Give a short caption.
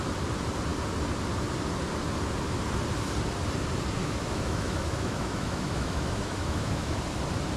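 Steady rushing of running water in a small irrigation ditch, an even hiss with no breaks.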